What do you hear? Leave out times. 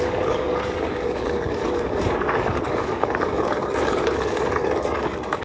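Small camera drone's propellers humming steadily.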